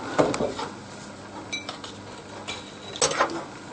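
A few faint clinks of a metal fork against a ceramic plate, with near silence between them.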